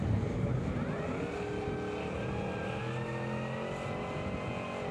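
Hillman's engine revved hard for a burnout, spinning its tyres on the start line: the pitch climbs over the first couple of seconds, then holds steady at high revs.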